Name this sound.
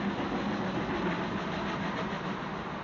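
train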